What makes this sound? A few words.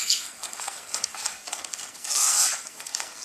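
lory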